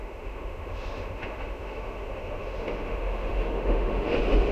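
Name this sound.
freight train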